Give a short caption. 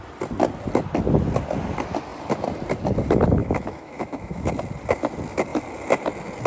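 Penny board rolling on pavement: a rough, steady wheel rumble broken by frequent irregular clicks and knocks.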